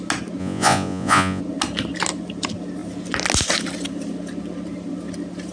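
Foam slime being stretched and squeezed by hand, making sharp clicking and popping noises: a quick string of them in the first two seconds, the loudest about three and a half seconds in, then only faint ones.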